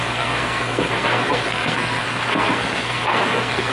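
Steady low hum and hiss of an old television soundtrack, with a few faint, irregular knocks.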